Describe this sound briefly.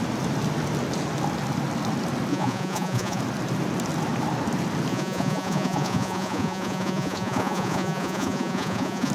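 Steady rushing water noise from the storm-swollen river running high and fast, with faint scattered ticks.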